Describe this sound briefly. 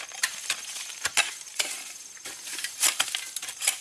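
Irregular series of sharp chopping knocks on wood, some coming in quick clusters, over a thin, steady, high cricket tone.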